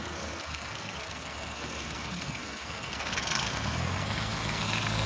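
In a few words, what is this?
diesel engine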